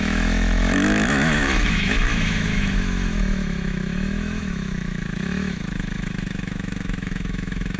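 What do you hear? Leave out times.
Dirt bike engine revving up and down repeatedly over rough ground with wind rushing over the microphone.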